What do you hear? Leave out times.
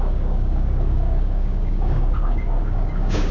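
Side-loader garbage truck's diesel engine running steadily.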